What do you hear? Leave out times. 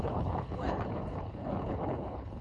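Car driving along, its road and engine noise mixed with wind rushing over the microphone.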